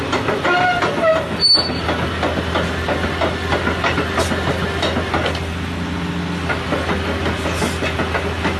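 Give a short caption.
Caterpillar 330CL excavator's C-9 diesel engine running steadily.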